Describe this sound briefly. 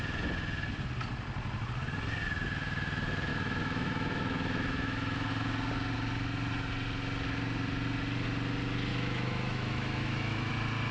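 Motorcycle engine running at road speed, heard from the rider's seat over steady road and wind rush.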